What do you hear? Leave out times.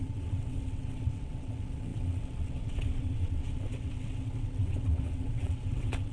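Passenger train running, heard from inside the carriage: a steady low rumble with a constant hum and a few sharp clicks here and there.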